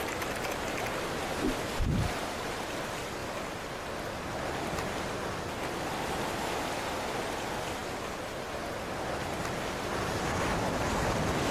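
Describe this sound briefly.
Steady rush of water, with wind buffeting the microphone.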